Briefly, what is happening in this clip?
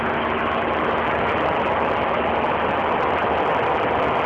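Cessna 172 light aircraft's piston engine and propeller running with a loud, steady drone, its pitch creeping up slightly over the half minute, during a barrel roll.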